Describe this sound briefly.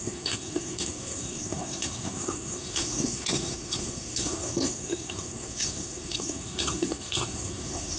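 Close-up chewing and wet mouth smacks of someone eating rice and chicken curry by hand, a string of short sharp clicks scattered throughout. Crickets trill steadily in the background.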